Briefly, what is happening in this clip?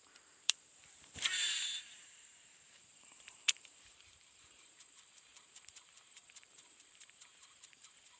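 Fishing rod and reel cast: a sharp click.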